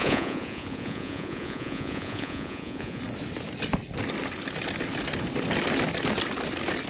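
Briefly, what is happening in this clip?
Mountain bike riding fast down a dirt trail: tyres rolling and rumbling over the dirt, the bike rattling over roots and rocks, with a few sharper knocks from hard bumps late in the run.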